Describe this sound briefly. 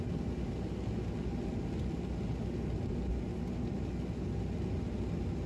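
Car driving on rain-wet city streets, heard from inside the cabin: a steady low rumble of engine and tyre noise on wet asphalt.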